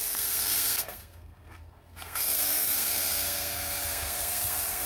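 Pressure washer running and spraying through a snow-foam lance: a steady hiss over a motor hum. The spray cuts out for about a second just after the start, then resumes with a steady motor whine.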